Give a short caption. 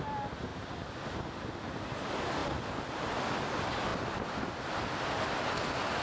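Wind buffeting the camera microphone, with the steady wash of surf breaking on the beach underneath.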